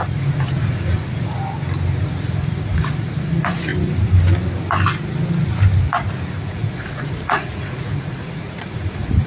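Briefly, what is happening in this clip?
A plastic spoon stirring raw chopped frog meat and spices in a plastic basin.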